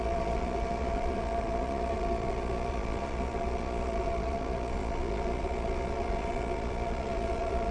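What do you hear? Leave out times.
A Metrobus city bus running, a steady engine rumble with a high, even whine of several held tones on top.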